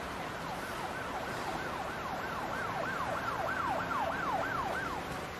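A distant emergency-vehicle siren wailing, its pitch sweeping up and down about twice a second, swelling and then fading away about two-thirds of the way through, over a steady hiss of rain.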